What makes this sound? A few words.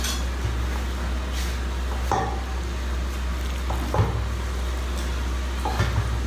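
spoon and pot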